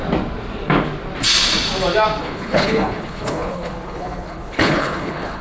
新北市政府, New Taipei City, Taiwan - Exhibition site construction
Exhibition site construction